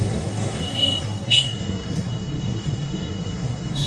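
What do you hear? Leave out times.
Roadside traffic.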